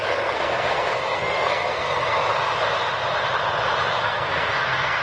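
Boeing 737-800 airliner's CFM56-7B turbofan engines, a loud steady jet roar as the plane rolls out along the runway after touchdown.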